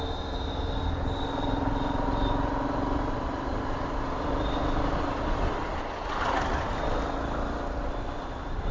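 Road traffic and engine noise heard from a motorbike riding through city streets: a steady low rumble, with a short hiss about six and a half seconds in.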